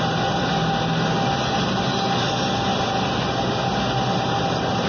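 Steady hum and hiss of running aquarium equipment, with a faint unchanging tone.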